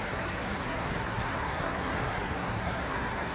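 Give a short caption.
Steady rushing airflow over the tail-mounted camera of an electric RC airplane in flight, an even noise without any clear tone from the motor.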